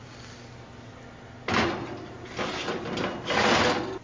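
Oven door opened and the wire oven rack slid as the pizza crust is put in to bake. There is a sudden sliding scrape about two seconds in and a louder one near the end.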